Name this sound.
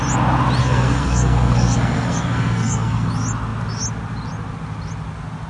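bird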